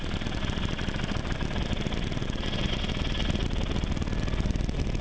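Helicopter turbine and rotor running steadily, heard from inside the cabin at the open side door.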